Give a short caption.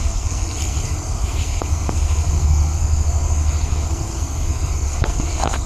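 Steady, high-pitched insect chorus.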